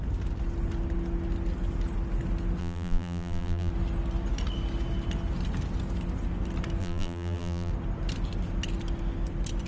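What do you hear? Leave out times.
Steady drone of a ship's machinery with a constant hum and a regular low pulsing, over which metal rope-access hardware (carabiners and descenders on a harness) clinks and jangles with the wearer's movements.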